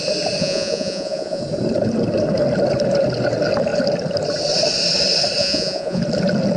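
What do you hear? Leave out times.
Scuba diver breathing through a regulator underwater, heard close up. Each breath is a short hiss on the inhale.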